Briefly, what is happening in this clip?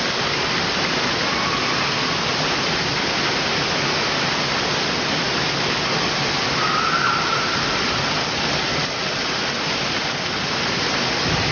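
Steady rush of water pouring down water slides and into their run-out troughs, with a few faint distant voices.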